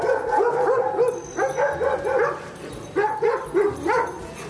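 Dogs barking at a moose that is charging them, in quick runs of short, high barks with brief gaps between the runs.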